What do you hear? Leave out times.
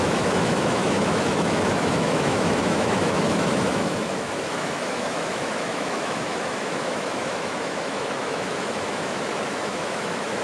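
Rushing water of a mountain waterfall.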